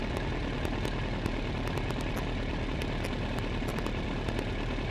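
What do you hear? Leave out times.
Motorcycle engine running steadily at low road speed, heard from an onboard camera on the bike.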